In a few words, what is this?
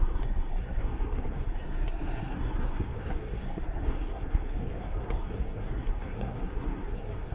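frying food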